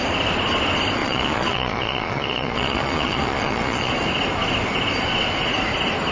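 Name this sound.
insect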